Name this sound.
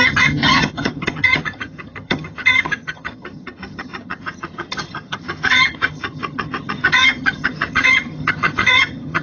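chicken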